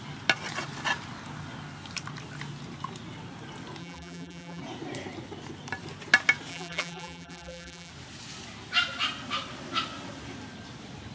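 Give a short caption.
A metal spatula scraping and clinking against a frying pan as beef stir-fry is lifted out, a handful of sharp clinks spread through, over a steady low rumble.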